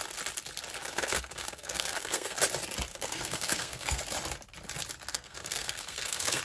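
Small plastic bags of diamond-painting drills crinkling and rustling as they are handled, with a short lull about four seconds in.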